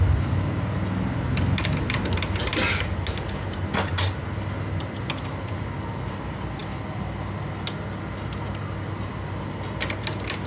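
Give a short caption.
Metal lathe cutting a small worm thread on a steel rod.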